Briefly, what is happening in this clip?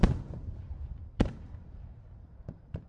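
Aerial firework shells bursting in an irregular string of sharp bangs.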